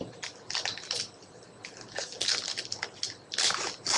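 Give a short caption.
Trading card pack wrappers being torn open and crinkled by hand.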